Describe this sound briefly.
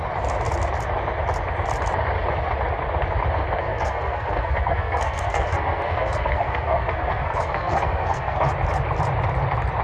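Narrow-gauge steam train running by.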